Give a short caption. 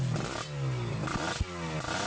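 Two-stroke Kawasaki motorcycle engine revved over and over through its aftermarket exhaust silencer.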